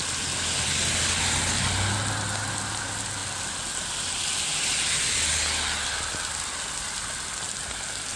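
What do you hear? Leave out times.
Steady rain with a string of about six vehicles passing one after another on a wet road.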